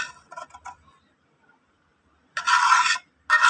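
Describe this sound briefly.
A spoon scraping against a cooking pot in short bursts of rasping strokes as thick, sticky jaggery syrup is scraped out onto a plate.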